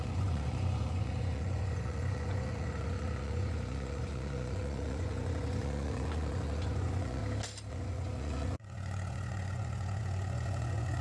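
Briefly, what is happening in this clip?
Swaraj diesel tractor engine running steadily.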